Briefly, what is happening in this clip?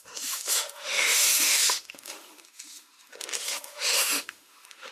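Close-miked eating of spicy cheese buldak stir-fried noodles.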